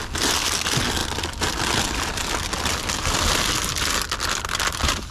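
Plastic candy packaging crinkling and rustling continuously as it is handled and rummaged through, with a single knock about five seconds in.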